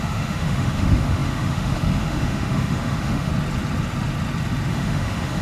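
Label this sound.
wind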